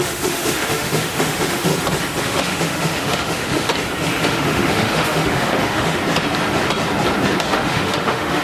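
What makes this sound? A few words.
steam locomotive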